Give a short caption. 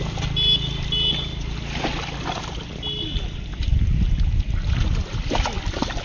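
Sloshing and splashing in muddy water as a boy wades and gropes through the mud by hand for small catfish, over a low steady rumble.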